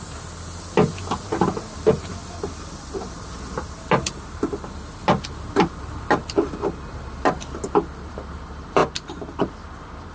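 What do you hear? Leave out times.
Dent-puller stud welder gun spot-welding a zigzag pulling wire onto a dented steel car door.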